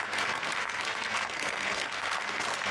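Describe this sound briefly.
Arena crowd applauding, many hands clapping densely and steadily.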